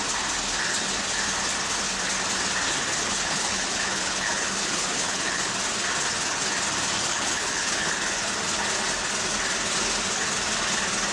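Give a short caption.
IFA S4000 truck's four-cylinder diesel engine running steadily just after a cold start, smoking, as the truck moves slowly forward.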